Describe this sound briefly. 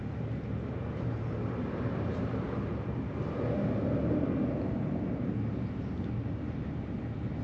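Steady hum of traffic, with two vehicles passing.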